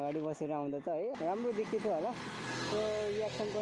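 A voice talking, with motorcycle engine and road noise under it from a cut about a second in.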